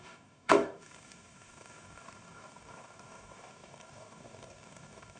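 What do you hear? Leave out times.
A roti cooking on a hot cast-iron tawa.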